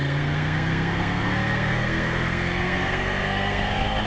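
Ducati sport bike engine accelerating hard through one gear, its pitch rising steadily as road speed climbs.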